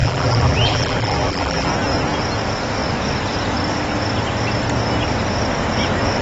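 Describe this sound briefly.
Insects trilling steadily at a high pitch over a faint low hum, with a few brief faint chirps.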